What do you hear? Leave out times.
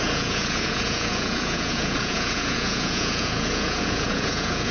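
Eurocopter EC155B helicopter running on the ground: the steady whine of its twin turboshaft engines over the rush of the turning main rotor.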